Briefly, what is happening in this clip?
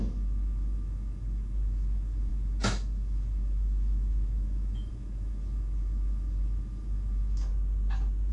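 Steady low rumble and hum inside a standing VIRM double-deck train's cab.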